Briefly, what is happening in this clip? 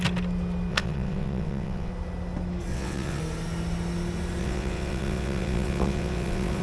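Truck engine running at steady revs.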